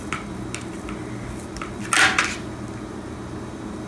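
A kitchen knife tapping lightly against a plastic cutting board as a hot dog is sliced open, a few small ticks, then one loud sharp clatter about two seconds in.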